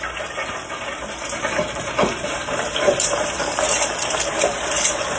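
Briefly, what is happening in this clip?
Chicken wings deep-frying in hot oil in an electric deep fryer.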